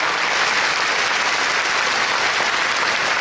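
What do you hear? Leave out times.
An audience applauding steadily at the close of a speech.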